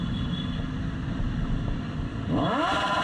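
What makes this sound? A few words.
motorcycle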